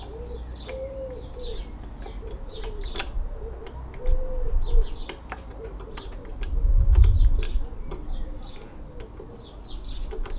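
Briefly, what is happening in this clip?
Short metal clicks and taps of a 10 mm spanner turning the carburettor's mounting nut.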